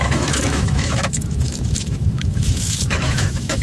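Scraping and crackling as a thin anchor rope is handled and pulled by hand over the side of an outrigger fishing boat, with scattered sharp clicks over a steady low rumble.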